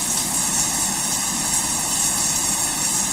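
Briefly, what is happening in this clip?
Shower water running, a steady spraying hiss.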